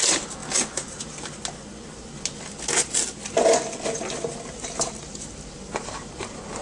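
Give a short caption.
Sliced mushrooms handled in a metal colander at the sink, with a few light knocks and clatters.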